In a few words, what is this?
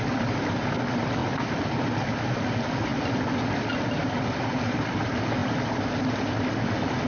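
stream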